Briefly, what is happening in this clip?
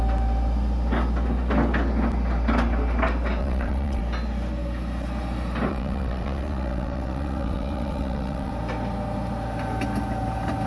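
A Hitachi EX120 long-arm excavator's diesel engine runs steadily, with a whine that shifts in pitch now and then as the hydraulics work the arm. Scattered knocks and clanks come from the bucket and arm at work.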